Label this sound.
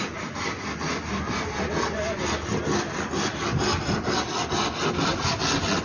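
rasping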